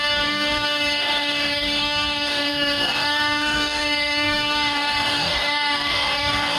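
Cox TD .049 glow engine, a tiny two-stroke, running flat out in flight with a steady high-pitched buzz. Its pitch swells and falls slightly in a regular cycle as the control-line plane circles the pilot.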